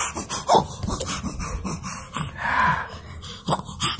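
A baby's soft, breathy little vocal sounds, short and scattered, with light rustling and small knocks.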